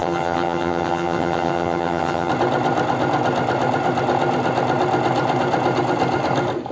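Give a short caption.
Domestic electric sewing machine running a straight stitch through two layers of fabric, at a steady speed.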